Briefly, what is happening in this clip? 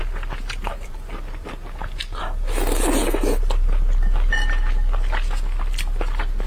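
Close-miked eating of chili-oil-soaked cold-pot skewers.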